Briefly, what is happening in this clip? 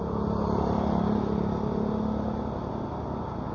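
Steady engine and road rumble of a vehicle driving along a paved road.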